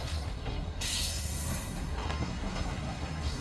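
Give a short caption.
Passenger train pulling into the station: a diesel locomotive's steady low engine rumble under the coaches' wheels squealing and clattering over the rail joints.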